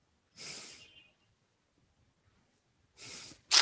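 Two short, soft breaths into a close headset microphone, about two and a half seconds apart, with dead silence between them. A voice starts right at the end.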